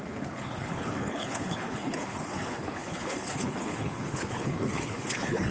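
Steady rushing of wind on the microphone mixed with water washing around a kayak on open sea water, with no clear engine tone.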